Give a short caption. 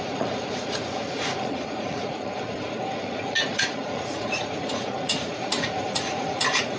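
A few knocks of items being moved on a workbench.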